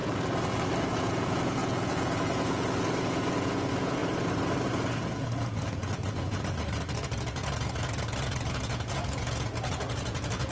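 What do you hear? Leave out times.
Drag-race engines of a pickup truck and a car at the starting line: idling.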